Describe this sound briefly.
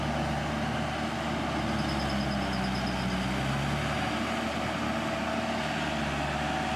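Yanmar YM 348A 4WD tractor's diesel engine running steadily under load while working a rotovator through flooded paddy mud; its pitch shifts a few times.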